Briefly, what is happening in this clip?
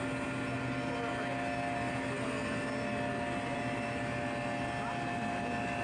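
Refrigeration vacuum pump running with a steady drone that holds several constant tones. It is pulling a vacuum on a semi-hermetic compressor so that fresh oil is drawn into the crankcase.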